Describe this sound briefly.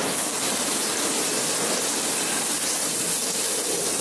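Butter sizzling in a hot nonstick frying pan.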